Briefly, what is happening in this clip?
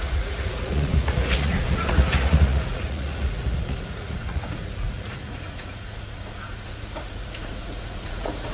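Footsteps and handling noises on a studio stage floor.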